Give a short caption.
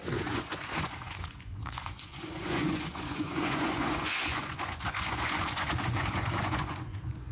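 Feed bags being handled, rustling and crinkling, mixed with footsteps crunching on dry leaf litter, in irregular bursts.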